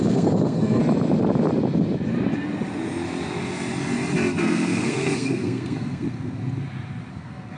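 Car engine revving hard as a car is driven across grass, loud and pulsing for the first couple of seconds, then easing to a quieter, wavering engine note.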